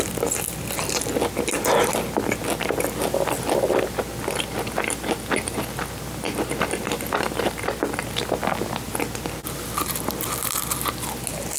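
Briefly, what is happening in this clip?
Close-miked eating of flaky puff-pastry egg tarts: crisp bites into the pastry shell crackling and crunching, with chewing in between.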